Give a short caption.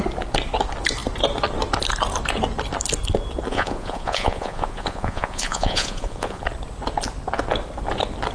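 A person biting and chewing small round food balls in a milky sauce, with many sharp crunches and clicks coming irregularly.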